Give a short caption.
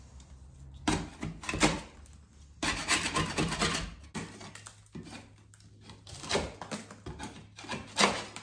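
Metal-bladed scraper scraping and chipping dried construction adhesive off a wall in quick, irregular strokes.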